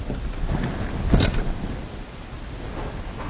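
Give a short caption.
Socket ratchet wrench clicking in short, irregular runs as nuts are tightened onto threaded studs in wood.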